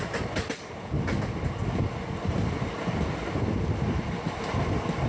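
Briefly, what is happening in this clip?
Andaman Express passenger train running along the track, heard from on board: a steady loud rumble of coach wheels on rails with irregular clickety-clack over the rail joints and a few sharper clanks.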